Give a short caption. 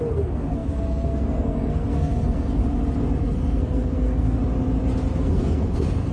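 Scania L94UB city bus heard from inside the cabin, under way.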